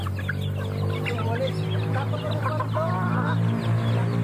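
A flock of young chickens clucking and peeping as they crowd in to be fed, many short calls overlapping, with a steady low hum underneath.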